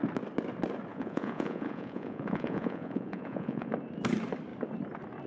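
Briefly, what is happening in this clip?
Consumer fireworks going off: many scattered pops and cracks in quick succession.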